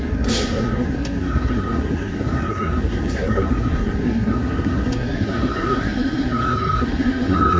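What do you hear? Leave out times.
A diesel semi truck backing up to a loading dock.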